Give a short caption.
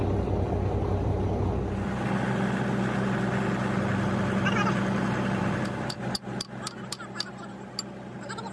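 Komatsu D155A bulldozer's diesel engine running steadily, its note changing in steps several times.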